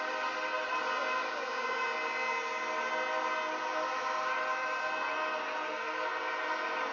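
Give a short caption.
A crowd blowing many horns together, making a dense, steady, loud blare with no break.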